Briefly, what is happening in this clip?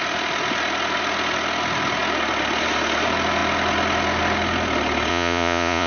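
Kubota B7800 compact tractor's diesel engine running steadily while powering a three-point-hitch, PTO-driven post hole auger digging into the ground.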